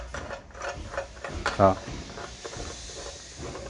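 Light, irregular clicks and ticks of a chrome swivel joint being screwed by hand into a white ABS plastic shower head, several in quick succession during the first second and a half, then fading to a faint handling sound.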